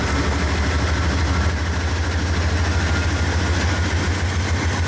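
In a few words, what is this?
diesel locomotive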